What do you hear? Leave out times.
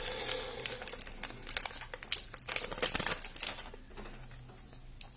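Wrapper of a 1993-94 Topps Premier hockey card pack being torn open and crinkled by hand.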